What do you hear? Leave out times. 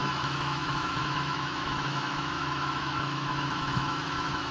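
Pressure washer running steadily, a constant mechanical drone with a few faint clicks along the way.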